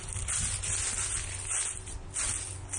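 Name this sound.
wind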